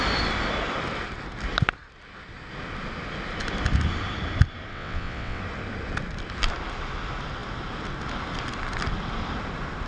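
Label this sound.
wind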